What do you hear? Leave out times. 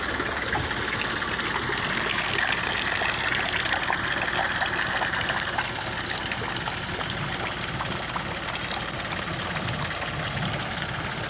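Water splashing and trickling into a tubewell, with an engine running steadily underneath.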